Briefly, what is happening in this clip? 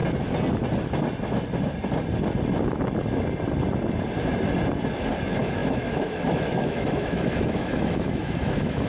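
Long freight train of high-sided open wagons rolling past close by: a steady rumble of wheels on rail, with rapid clicking as the wheels run over the rail joints.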